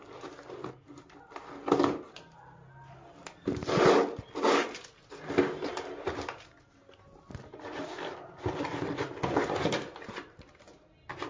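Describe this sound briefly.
A taped cardboard parcel being opened by hand: irregular rustling and scraping of cardboard and tape, with a few sharp rips.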